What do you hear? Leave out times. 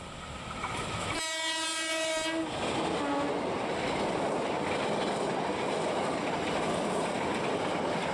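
KAI diesel locomotive hauling the Progo passenger train passing at speed.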